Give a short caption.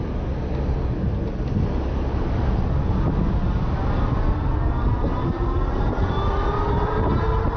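Electric bike hub motor whining under power as the bike pulls away from a stop.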